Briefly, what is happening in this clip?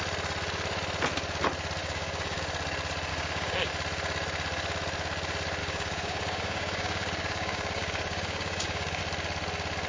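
Bashan 250 Chinese ATV engine idling steadily.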